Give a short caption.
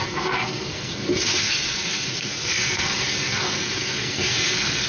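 Browning butter sizzling in a hot frying pan, with sharp taps of a knife on a cutting board as a green bell pepper is cut.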